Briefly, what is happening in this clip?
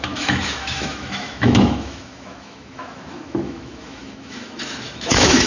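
Three short bursts of a power tool working the alternator pulley nut loose, the first dying away with a falling pitch.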